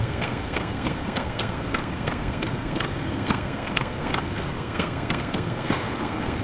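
Pages of a paperback novel slipping off the thumb one after another as it is leafed through, making faint, quick ticks, about three a second.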